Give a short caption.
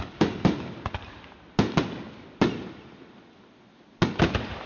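Aerial firework shells bursting in a rapid series.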